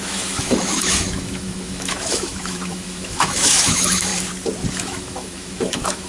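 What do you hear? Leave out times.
Small wind-driven waves slapping and lapping against a motorboat's hull in irregular knocks, over a steady low hum.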